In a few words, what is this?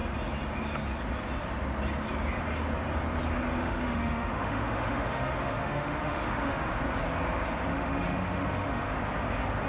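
ambient noise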